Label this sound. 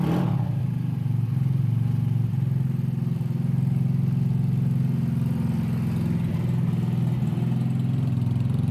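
scooter engine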